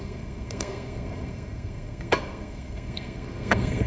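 A few faint, sharp clicks from a laptop, spread out over a few seconds, as text is entered into a web form.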